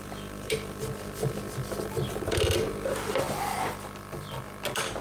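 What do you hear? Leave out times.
Craftsman 22-inch scroll saw running, its blade cutting a small piece of wood with a steady hum and rasp. A few knocks of the workpiece come through.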